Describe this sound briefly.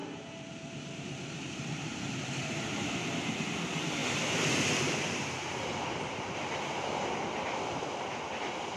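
KA Taksaka express passenger train passing at speed on the adjacent station track.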